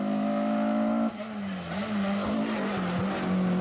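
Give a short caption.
Renault Clio RS Cup race car's four-cylinder engine revving hard and falling back over and over as the car brakes and accelerates through cone chicanes.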